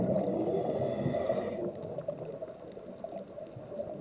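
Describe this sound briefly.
A scuba diver's regulator exhaling.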